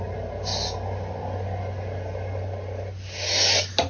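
A lit neopixel lightsaber's sound-board hum, a steady low drone, with a short hiss about a second in. Near the end a louder hiss comes as the hum cuts out, the saber being switched off.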